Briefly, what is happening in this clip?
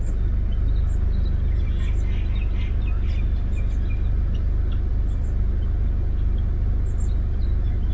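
Steady low rumble of an idling car engine.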